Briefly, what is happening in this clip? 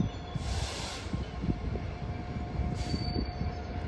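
Class 66 diesel locomotive approaching slowly with a train of tank wagons, its engine a steady low rumble with a faint steady whine.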